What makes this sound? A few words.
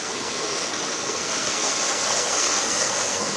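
tyres in water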